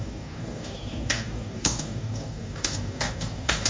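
Computer keyboard keys clicking as text is typed: about eight separate keystrokes, irregularly spaced.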